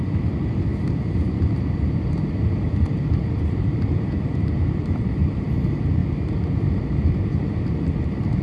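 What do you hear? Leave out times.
Cabin noise of an Airbus A321-232 taxiing: a steady low rumble from its IAE V2500 engines at taxi thrust and the rolling airframe, with a faint steady high whine.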